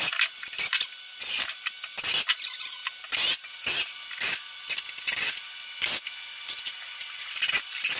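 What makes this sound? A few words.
cordless drill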